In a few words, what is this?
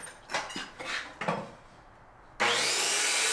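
circular saw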